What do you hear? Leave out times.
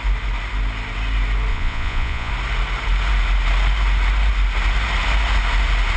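BMW R1200GS boxer-twin engine pulling up through the gears, its pitch rising several times with drops between them. Wind rumble on the helmet-camera microphone grows steadily louder as the speed picks up.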